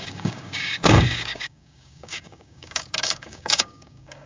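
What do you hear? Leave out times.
A car door being unlocked with a key.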